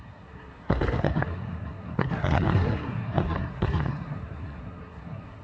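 Aerial fireworks shells bursting at a distance: a quick run of bangs about half a second in, a bigger boom near the middle and another a second later, each with a rolling rumble that dies away.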